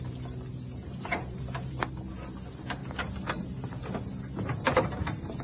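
A steady, high-pitched chorus of crickets and other insects, with scattered footsteps knocking on the wooden boards and steps of a suspended treetop walkway. The loudest cluster of steps comes about four and a half seconds in.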